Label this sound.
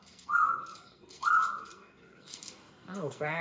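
bird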